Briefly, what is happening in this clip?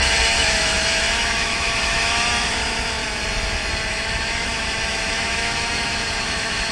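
DJI Phantom 2 quadcopter hovering: the propellers give a steady buzzing whine that wavers slightly in pitch as the motors adjust.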